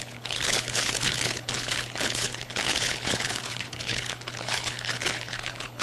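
Clear plastic disposable piping bag crinkling and crackling as it is handled in the hands, dying down near the end.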